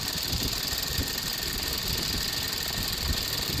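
Ford Duratec 2.0 L four-cylinder petrol engine idling steadily under an open bonnet, running very smoothly and quietly.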